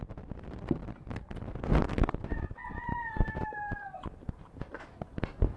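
A rooster crows once, about two and a half seconds in: one long call of about a second and a half that falls slightly in pitch. Short knocks and clicks run throughout.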